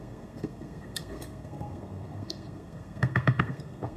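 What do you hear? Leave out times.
Close-up eating sounds from mussels in thick sauce: mouth chewing and smacking, with small clicks as the shells are handled by hand.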